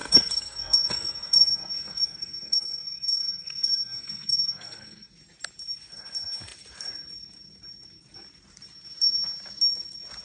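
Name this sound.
tinkling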